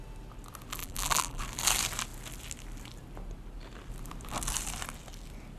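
Crisp grill-pressed rye panini crust crackling and crunching as the sandwich is torn apart by hand, in two spells: a longer one about a second in and a shorter one about four and a half seconds in.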